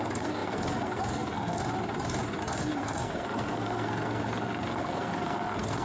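Mahindra 475 DI tractor's four-cylinder diesel engine running at a steady low idle.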